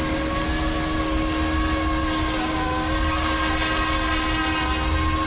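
Small electric RC helicopter, an F09-S UH-60 Blackhawk scale model, hovering: a steady motor whine and rotor whir whose pitch wanders slightly as it holds its hover.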